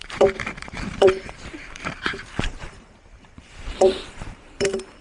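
Axe chopping wood: about six sharp, knocking strikes, each ringing briefly, with a pause of about a second in the middle.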